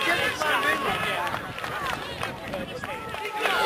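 Overlapping voices of sideline spectators and players, several people talking and calling out at once, with a few drawn-out calls near the end.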